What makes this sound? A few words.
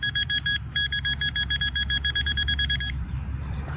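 metal detector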